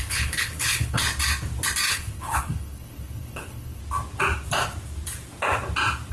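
Screwdrivers working the screws of a plastic old-work electrical box set into drywall: irregular clicks and short squeaks of metal and plastic, in two clusters with a short lull in the middle.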